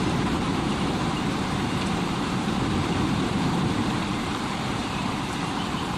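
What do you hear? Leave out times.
Steady heavy rain: a dense hiss over a strong low rumble.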